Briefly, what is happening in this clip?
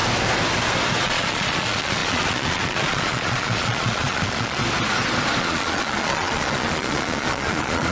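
Street traffic on a wet road: a vintage tram rolls along its rails and a vintage Ikarus bus and cars come by, tyres hissing on the wet asphalt.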